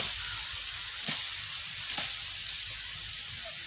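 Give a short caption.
Hand sickle chopping through tall, thick fodder-grass stalks: about seven sharp cuts at uneven intervals, over a steady low rumble and hiss.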